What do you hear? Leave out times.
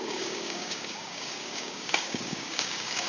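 Dry leaf litter crackling and rustling with scattered sharp twig snaps.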